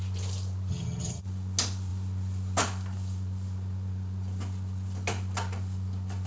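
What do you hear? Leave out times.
A steady low hum throughout.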